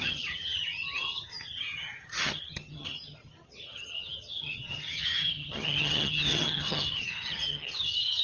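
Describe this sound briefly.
Small birds chirping steadily.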